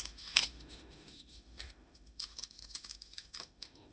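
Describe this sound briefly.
Thin clear plastic film and bags rustling and crinkling in the hands in short irregular spells, with a few sharp light clicks.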